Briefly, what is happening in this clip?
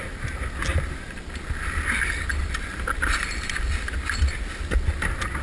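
Ice axe and boots crunching into snow as a climber moves up a snowy ridge, with scattered sharp clicks of metal gear and a low wind rumble on a helmet-mounted camera's microphone.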